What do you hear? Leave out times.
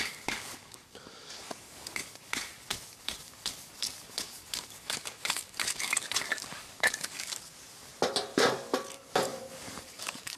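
Crinkling and crunching handling sounds with sharp knocks.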